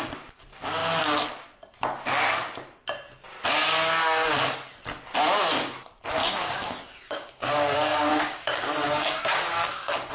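Corded immersion blender puréeing frozen banana slices and berries in a glass bowl. It runs in a series of short bursts, its motor pitch sagging and rising as the blade works through the frozen fruit.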